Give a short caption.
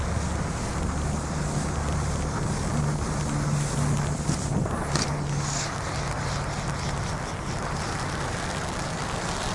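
World-Class Fireworks 'Tree Fort' ground fountain burning, a steady rushing hiss as it sprays sparks up and out across the ground.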